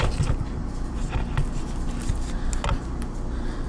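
A few scattered light clicks and taps from a computer mouse and keyboard, over a low steady hum.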